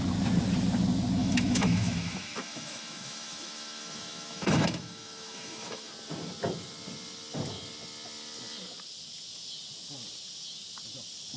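A vehicle's engine running, then shutting off about one and a half seconds in. A couple of seconds later a car door is slammed shut with one loud thunk, followed by a few lighter knocks. A faint steady hum stops near the middle.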